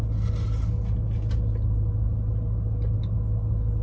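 Steady low hum of a car's idling engine heard inside the cabin, with a few faint ticks over it.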